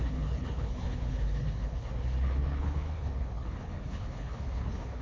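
Steady low rumble of a vehicle on the move.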